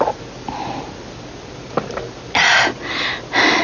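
A few faint sips and swallows from a mug, then two loud breaths about a second apart near the end.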